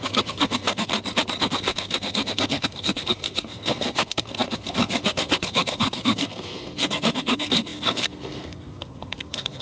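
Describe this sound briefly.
A small hand saw cutting through a thin wooden log with quick, even back-and-forth strokes, broken by a few short pauses.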